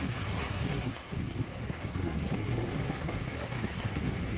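Heavy rain hissing, with gusts of wind buffeting the microphone in an uneven low rumble.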